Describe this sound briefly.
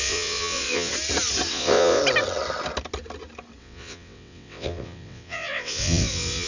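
A 4.5-inch Harbor Freight angle grinder with a wire wheel is running and scrubbing rust off scrap rebar.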